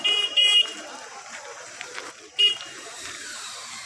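A vehicle horn beeping: three short toots in the first second and one more a little before the three-second mark, over background chatter of people outdoors.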